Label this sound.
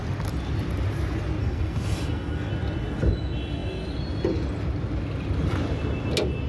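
road traffic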